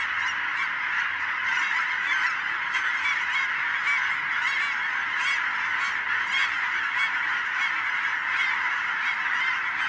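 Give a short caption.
A large flock of geese honking, many calls overlapping in a dense, continuous chorus.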